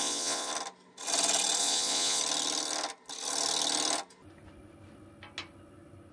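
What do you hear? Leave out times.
A gouge cutting spinning stone pine on a wood lathe, a rasping scrape of the tool shaving the wood.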